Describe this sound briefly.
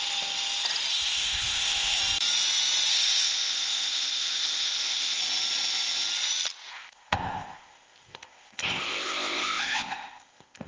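Electric drill boring into a laminated ash-and-walnut bow riser.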